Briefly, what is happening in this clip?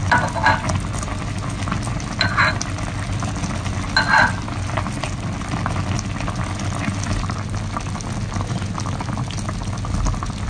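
Braised fish broth bubbling at a steady boil in a clay pot.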